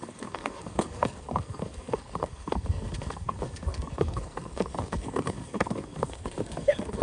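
Hooves of walking horses striking a packed dirt trail in a steady, uneven stream of hoofbeats. A man's voice comes in near the end.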